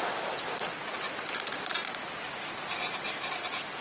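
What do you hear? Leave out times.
North American porcupine gnawing and chewing a piece of apple: faint crunching clicks.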